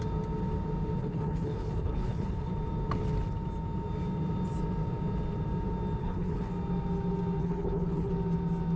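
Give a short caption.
Cabin rumble and engine hum of an Airbus A220 taxiing, heard from inside the cabin, with its Pratt & Whitney PW1500G geared turbofans running at low power and a steady whine above the rumble.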